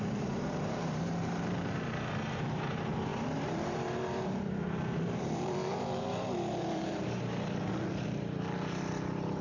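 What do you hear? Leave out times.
Lifted square-body Chevy mud trucks on big tractor tyres running hard through a mud bog, their engines revving up and down in pitch while the tyres throw mud and water.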